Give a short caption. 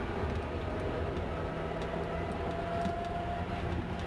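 Hamburg U-Bahn DT3-E train running on open track, heard from the driver's cab.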